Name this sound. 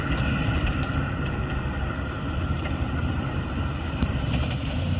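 SUV engine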